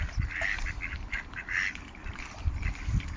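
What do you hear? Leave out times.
Mallards quacking: soft, short calls on and off.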